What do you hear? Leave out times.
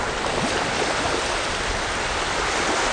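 Shallow sea water splashing steadily as small children wade and run through it, with small waves washing in around them.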